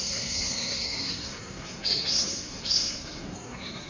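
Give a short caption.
Birds chirping and calling, with clusters of short high calls over a steady background hiss.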